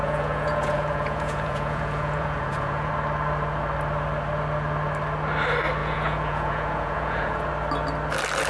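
Dry rustling and crinkling for about two seconds near the end, as hands handle something dry. A steady low hum runs underneath, with a brief faint rustle about five and a half seconds in.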